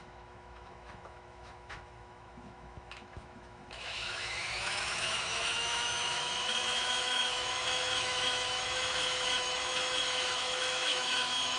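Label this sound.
power tool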